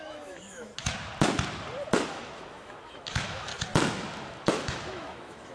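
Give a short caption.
Aerial fireworks bursting.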